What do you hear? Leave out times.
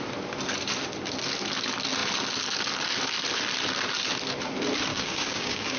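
Thin plastic wrapping crinkling as it is handled and peeled off a smartphone, in two long stretches.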